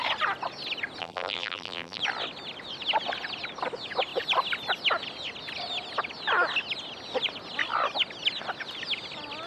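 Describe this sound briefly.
A flock of chickens clucking, with many chicks peeping nonstop in a dense stream of short, falling, high-pitched calls.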